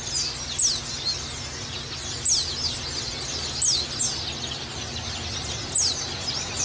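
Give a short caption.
White-eyes (pleci) chirping: a dense, high-pitched twitter throughout.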